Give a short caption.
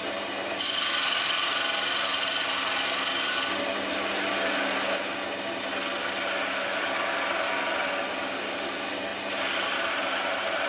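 Wood lathe running with a steady hum while a turning tool cuts a spinning pale-wood spindle, first a gouge and later a skew chisel. The tool makes a continuous rough scraping hiss on the wood, broken by several short gaps where it lifts off the work.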